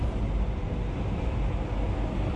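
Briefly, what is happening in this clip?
Tyne & Wear Metrocar running into the platform and slowing: a steady rumble of wheels on the rails and the running gear.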